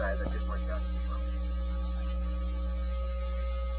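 Steady electrical mains hum with a few faint steady tones, picked up by a telephone pickup coil on a sound-powered telephone line. A faint, brief voice comes down the line about half a second in.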